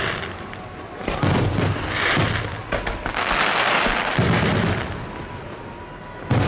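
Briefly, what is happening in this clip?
Aerial fireworks show.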